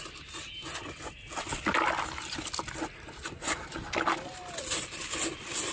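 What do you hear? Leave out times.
Squash leaves rustling and crackling as hands scrape squash bug egg clusters off them and tear away bits of leaf.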